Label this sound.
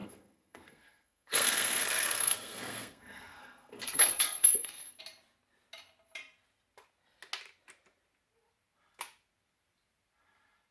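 impact wrench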